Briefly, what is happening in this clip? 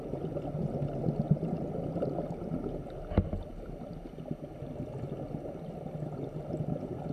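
Stream water flowing over rocks, heard from underwater: a steady, muffled gurgling rush.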